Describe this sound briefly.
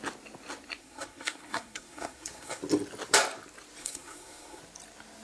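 Crunchy close-up chewing and biting of boiled pig's ear, a run of sharp crisp crunches from the cartilage.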